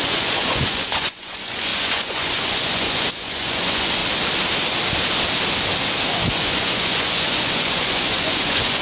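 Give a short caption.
Steady rushing hiss of a shallow creek running over riffles, mixed with wind, with a few soft low thumps of wind on the microphone.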